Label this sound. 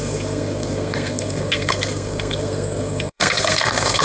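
water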